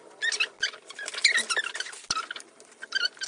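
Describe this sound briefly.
Wooden kit pieces squeaking as they are pressed and slotted together by hand, a string of short high squeaks.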